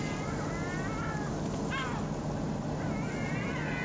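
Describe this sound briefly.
An animal calling repeatedly: about six drawn-out, meow-like calls, each with a slight rise and fall in pitch, one of them a short sharp downward sweep, over a steady low hum.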